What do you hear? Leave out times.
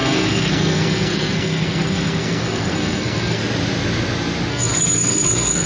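A steady din of road traffic.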